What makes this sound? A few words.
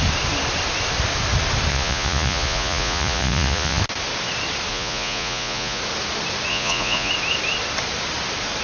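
wind, bird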